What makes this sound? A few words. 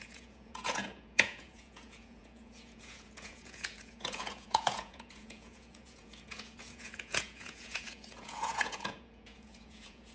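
plastic buckets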